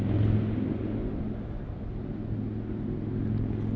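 Steady, low engine drone from a distant motor, holding one even pitch.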